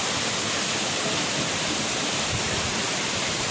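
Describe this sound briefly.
Waterfall's falling water rushing as a steady, even hiss.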